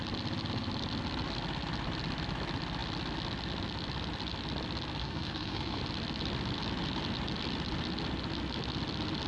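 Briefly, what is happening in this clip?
Motorcycle engine running at a steady cruising speed under constant wind and road noise, heard from the rider's own bike.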